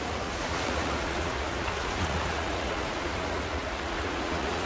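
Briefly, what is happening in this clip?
Sea water rushing and swirling past the rocks in a strong early flood-tide current, a steady wash of water noise with wind rumbling on the microphone.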